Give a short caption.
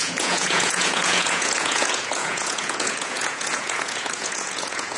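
Audience applauding.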